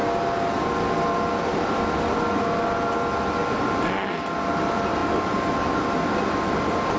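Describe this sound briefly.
PVC sheet extrusion line running: a loud, steady industrial machine din with several steady whining tones from its motors and drives.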